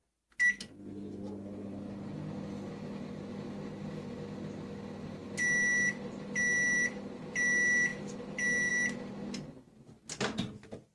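Samsung MG23F302TAK microwave oven started with a short beep, then running with a steady hum while it heats. Four beeps near the end mark the finished cycle, and the door clicks open after the hum stops.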